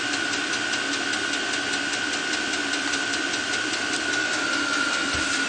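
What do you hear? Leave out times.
Chinese diesel air heater running: a steady high whine from its blower over a low hum.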